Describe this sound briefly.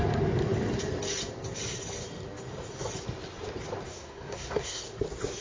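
Electric tram running past on its rails.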